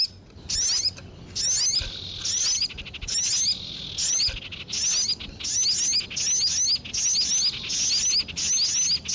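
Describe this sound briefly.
Bird-lure recording of sunbirds' rapid high-pitched 'cuit cuit' chirps combined with the chattering calls of a common iora ('cipoh ngekrek'), played loud in quick repeating bursts separated by brief gaps.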